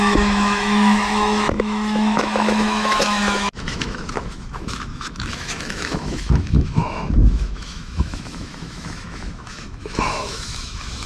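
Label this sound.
repair tape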